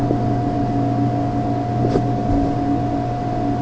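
Steady hum with a constant mid-pitched tone over it, and a couple of faint clicks.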